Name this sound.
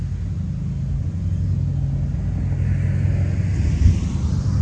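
golf club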